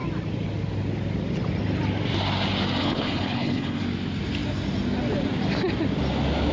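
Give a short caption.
A motor vehicle running on the adjacent road, its engine and tyre noise growing steadily louder as it approaches.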